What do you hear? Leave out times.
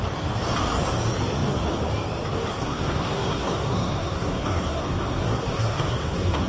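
Electric slot cars racing round a multi-lane track: the small motors whine in repeated rising sweeps as the cars accelerate out of the bends, over a steady rush of cars on the track.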